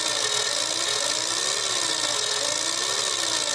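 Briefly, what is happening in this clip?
Laser engraving machine at work.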